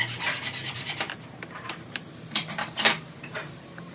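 Small pine wood pieces slid and rubbed across a wooden board as they are laid into a pattern, with a few light wooden taps about two to three seconds in as pieces are set down.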